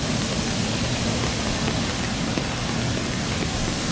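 Steady hiss of light rain, with a low rumble underneath.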